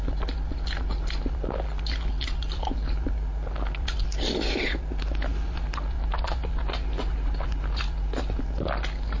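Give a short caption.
Close-miked chewing of soft boiled eggs and century eggs: wet mouth sounds and irregular small clicks as she chews and swallows, over a steady low hum.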